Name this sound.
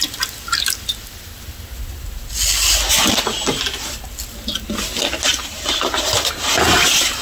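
pouring water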